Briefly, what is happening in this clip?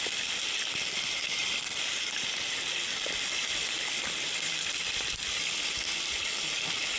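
Trout sizzling as they fry in a pan over a small wood-burning stove, a steady hiss with scattered small clicks.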